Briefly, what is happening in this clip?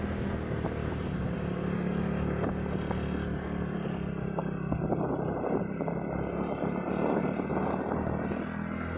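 Motorcycle engine running steadily while riding on a winding road.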